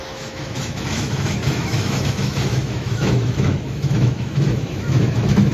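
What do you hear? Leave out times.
Small dragon-themed kiddie roller coaster running past on its track.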